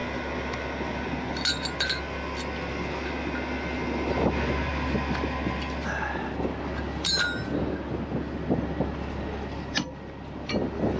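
Steel recovery rigging clinking: chain hooks and shackles knocked against each other several times, the sharpest clink about nine and a half seconds in. Under it runs the steady low hum of a heavy diesel truck engine idling.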